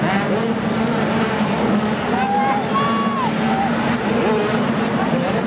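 Several 80cc two-stroke mini motocross bikes racing, their engines revving up and back down through the turns, with voices mixed into a steady background hum.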